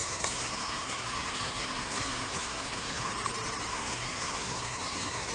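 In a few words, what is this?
water spray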